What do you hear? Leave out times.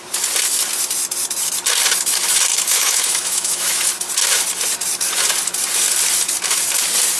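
Aerosol can of Krylon clear varnish hissing as it sprays in repeated bursts with short pauses between them.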